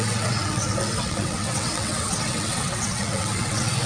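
Doosan excavator's diesel engine running steadily with a low, even drone.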